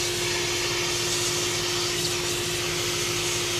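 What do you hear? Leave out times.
Shop vacuum running steadily with a constant motor whine over a rushing hiss, its hose nozzle worked over an engine's cylinder head.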